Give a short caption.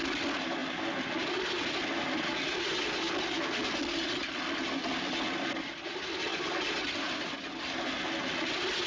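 Fairground ride spinning at high speed.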